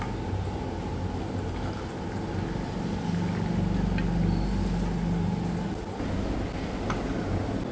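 Hot milk tea poured from an aluminium saucepan through a strainer into glass tumblers, with a few light clicks, over a steady low hum.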